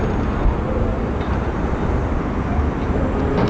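Steady outdoor city ambience: an even, low rumble of distant traffic.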